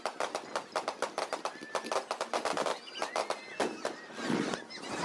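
Fireworks display: a rapid run of sharp crackling pops, many a second, from bursting shells.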